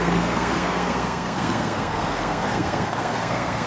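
Road traffic passing close by on a busy roundabout: a steady rush of cars going past, with a brief engine hum in the first second.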